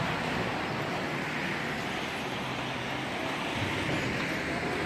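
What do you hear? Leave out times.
A few sharp clicks and knocks as a glass balcony door's lever handle and latch are worked and the door opens.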